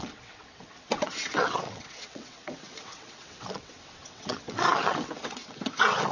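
A small terrier growling and snarling in loud bursts as it bites at a push lawnmower: near the start, about a second in, and twice near the end, with a few sharp clicks in between.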